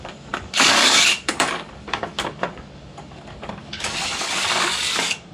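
DeWalt cordless impact driver with a T40 Torx bit running in two bursts, backing out already-loosened bolts on a UTV's front fascia. The first burst is short and loud, about half a second in. The second is longer and a little quieter, about three and a half seconds in, with a few small clicks and knocks of bit and bolt in between.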